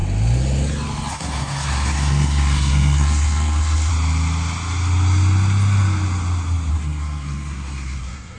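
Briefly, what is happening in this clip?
New Flyer D40LF diesel transit bus pulling away from a stop. The engine runs steadily, with a hiss of air released from the brakes.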